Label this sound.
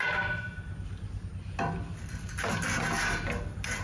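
knocks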